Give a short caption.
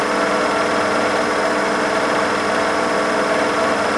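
Bosch Logixx WAS32461GB washing machine in its 1200 rpm final spin: the motor and drum run with a steady hum and whine that holds the same pitch and level throughout.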